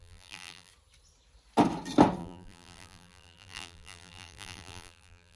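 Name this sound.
charcoal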